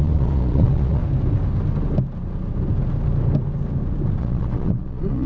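Steady low rumble of a car driving on a wet road in rain, heard from inside the cabin, with road and rain noise and a few faint ticks.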